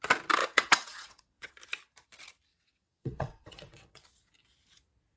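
Hand-held circle paper punch cutting through cardstock: a burst of sharp crunching clicks, then a few lighter clicks as the paper is worked free. A little over two and a half seconds in comes a heavier knock on the table, followed by paper rustling.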